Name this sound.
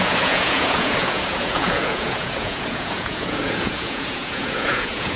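stream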